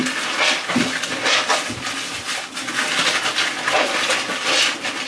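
Wet squishing of a sock lathered with shaving soap as it is rubbed and squeezed between hands in a sink, in strokes about once a second.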